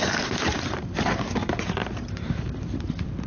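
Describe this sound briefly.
Toy train's box packaging being torn open and handled.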